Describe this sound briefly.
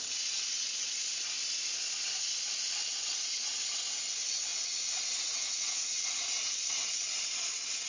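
Hand-held plasma cutter cutting through steel plate.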